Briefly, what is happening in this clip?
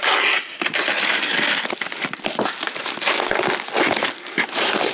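Holographic metallic mailer crinkling and crackling as it is handled and its flap pulled open by hand, with many small sharp crackles.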